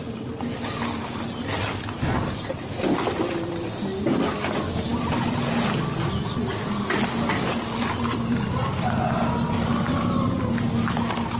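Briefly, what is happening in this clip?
Steady high-pitched chorus of insects with a pulsing trill under it, and a few sharp clicks standing out over it.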